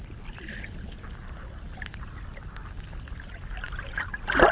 practically no living creatures...some drone-buzz from the city